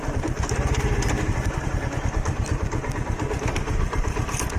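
Small vehicle engine running steadily at low speed, with a rapid low pulsing and a few sharp rattling clicks.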